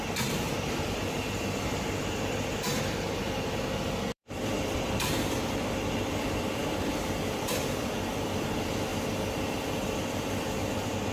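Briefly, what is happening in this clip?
Thread rolling machine running with a steady hum and hiss while it rolls threads onto high-tensile bolts.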